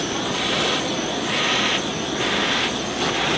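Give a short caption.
Handheld butane kitchen torch burning with a steady hissing roar of flame as it sears cubes of ahi tuna.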